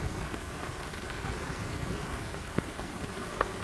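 Steady hiss and faint crackle of an old optical film soundtrack, with a couple of faint clicks near the end.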